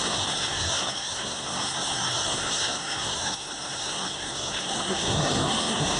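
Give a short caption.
Heavy thunderstorm downpour: steady hard rain.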